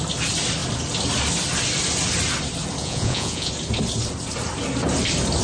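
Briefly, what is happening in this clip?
Running water as a dog is wetted down in a bathing tub, the flow splashing unevenly.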